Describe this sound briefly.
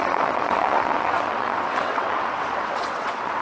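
Outdoor street ambience.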